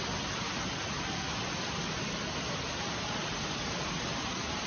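Steady rush of water from a splash pool's sprays and fountains, an even hiss with no breaks.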